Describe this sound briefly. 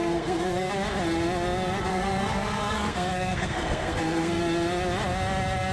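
ROK Shifter 125 cc two-stroke kart engine racing hard, its pitch climbing steeply through the revs and dropping back at each gear change or braking, over and over.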